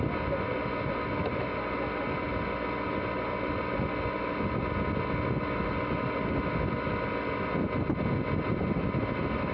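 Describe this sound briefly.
Sailboat's inboard diesel engine running steadily while the boat motors under power, with gusts of wind rumbling on the microphone.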